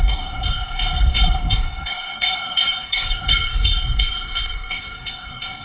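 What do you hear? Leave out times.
Narrow-gauge steam train on a 750 mm line.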